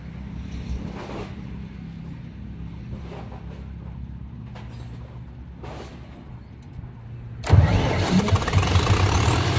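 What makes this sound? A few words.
diesel generator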